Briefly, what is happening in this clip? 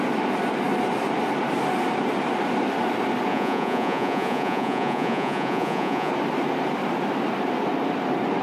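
Running noise of a Fukuoka City Subway 2000 series train with Hitachi GTO inverter drive, heard from inside the car. A steady rumble of wheels on rail carries faint steady whining tones at an even speed, with light rapid clicking from the track.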